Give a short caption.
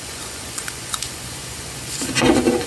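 Metal scissors snipping the tip off a plastic piping bag full of slime: a few short, sharp snips and clicks.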